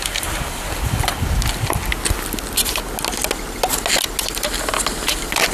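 Handling noise from a camera being moved while covered: irregular clicks, knocks and rustles. They get busier from about two and a half seconds in, with the loudest scrape just before the end.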